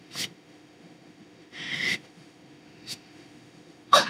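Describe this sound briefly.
Watercolor brush at work on paper and palette: a scattering of quiet short taps and scratches.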